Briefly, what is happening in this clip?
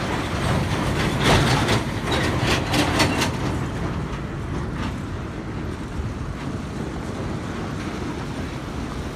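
Busy road traffic: cars, pickups and trucks driving past on a rough, dusty road, with a vehicle horn tooting.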